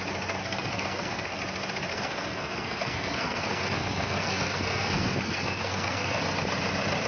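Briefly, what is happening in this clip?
Kubota DC70 combine harvester's diesel engine running steadily with a low hum while it works the rice crop.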